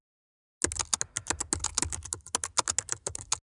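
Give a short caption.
Computer keyboard typing.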